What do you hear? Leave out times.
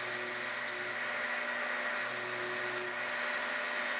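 A motor-driven grinder or sander running steadily while working a steel knife blade in repeated passes.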